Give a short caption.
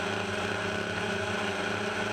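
Multirotor drone's electric motors and propellers running with a steady whine, heard close from its onboard camera.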